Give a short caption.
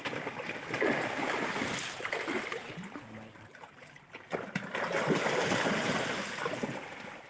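Large fish thrashing at the surface of a river, sending up repeated irregular splashes of water.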